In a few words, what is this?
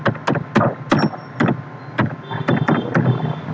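keyboard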